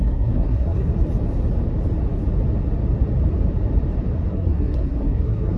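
Steady low rumble of a car being driven, heard from inside the cabin.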